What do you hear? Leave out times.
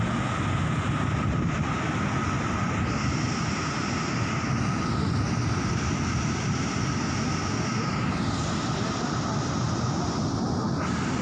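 Floodwater rushing down a concrete canal and churning over a drop: a loud, steady rush of water.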